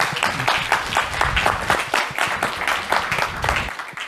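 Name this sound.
audience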